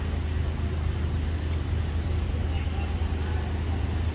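Steady low hum with three short, high bird chirps, about a half, two and three and a half seconds in.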